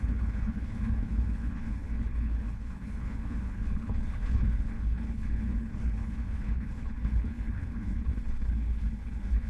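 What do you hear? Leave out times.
Motorcycle riding along a street, heard from the rider's position: the engine running under a steady low rumble of wind and road noise.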